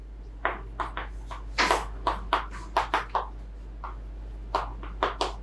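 Chalk writing on a chalkboard: a quick, uneven run of short taps and scrapes as numbers and symbols are written, with a brief pause about two-thirds of the way through.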